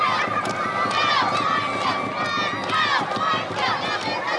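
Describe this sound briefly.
Many voices shouting and yelling at once, overlapping throughout: a football crowd and sideline players calling out while a play is run.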